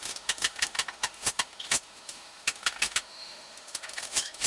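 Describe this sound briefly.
Irregular clicks, knocks and scraping of hand work on a wooden screen door frame as 1x2 wooden battens are pried and pulled off.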